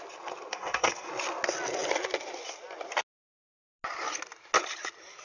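Skateboard wheels rolling on concrete and the board sliding along a concrete ledge, with sharp clacks of the board hitting; the loudest clack comes about a second in. The sound cuts to silence for most of a second, then the rolling resumes with another sharp clack near the end.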